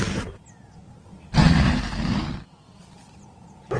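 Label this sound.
leopard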